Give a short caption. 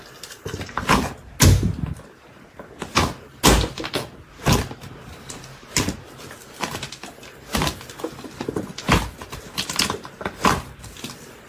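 Hands pressing and squeezing slime, giving a run of sharp, irregular clicks and pops as trapped air is squashed out.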